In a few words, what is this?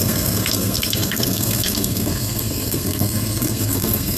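faucet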